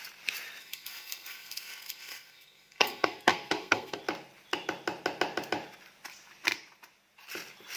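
Steel lathe swarf crackling as it is worked off a magnetic pickup wand over a plastic bucket, shaking loose the brass shavings caught in it. About two and a half seconds in comes a quick run of sharp taps, about five a second, for some three seconds, with a few more taps near the end.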